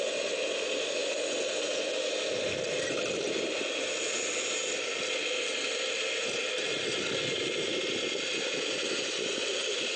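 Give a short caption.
Underwater sound of a 4-inch venturi dredge's suction nozzle drawing in black iron sand (magnetite): a steady rushing, gritty noise with small crackles.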